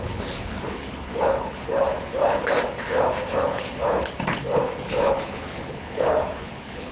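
A dog barking over and over, about two barks a second, stopping near the end, with a few sharp clicks among the barks.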